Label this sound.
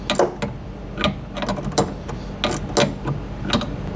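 ratchet wrench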